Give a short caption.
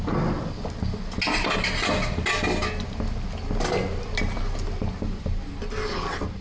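A spoon stirring chicken curry in a non-stick pan.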